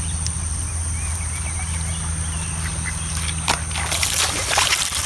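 A low steady hum with faint high chirps. From about four seconds in come irregular splashes and sharp clicks as the fishing reel is handled beside the water.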